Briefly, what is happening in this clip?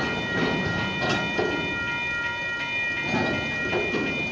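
Autorack freight cars creeping through a level crossing and coming to a stop.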